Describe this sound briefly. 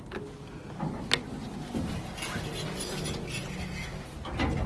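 1990s Hitachi elevator's sliding doors and door mechanism clattering, a series of sharp clicks and knocks over a steady low hum.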